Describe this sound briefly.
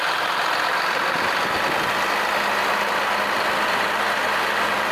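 Caterpillar C7 inline-six diesel engine starting: a few clicks.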